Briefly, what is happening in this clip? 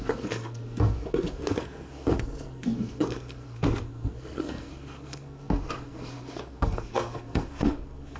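Sealed cardboard boxes of trading cards being lifted, slid and set down on a tabletop: a string of irregular knocks and thuds, with a low steady hum underneath.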